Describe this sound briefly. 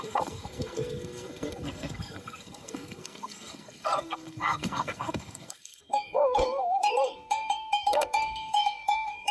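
Domestic turkeys gobbling in a mixed flock of farmyard fowl.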